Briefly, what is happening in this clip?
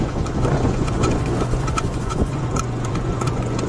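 Motorcycle engine running at a steady pitch while riding.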